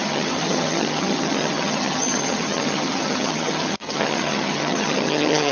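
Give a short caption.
Steady rain falling, an even hiss.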